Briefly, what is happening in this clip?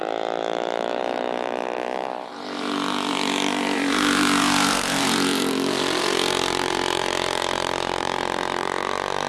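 Mini bike's small four-stroke engine revving hard on a test pass after timing, rocker and carburetor adjustments. The engine note holds steady.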